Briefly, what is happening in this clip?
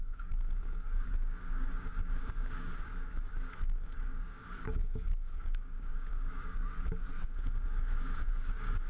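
Downhill mountain bike ridden fast down a gravel and dirt trail, heard from a helmet camera: a steady rumble of wind and tyres on the ground, with the bike knocking and rattling over bumps throughout.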